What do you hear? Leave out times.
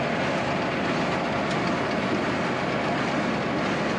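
Tractor engine and silage distributor (désileuse) running, throwing chopped silage out of its side chute.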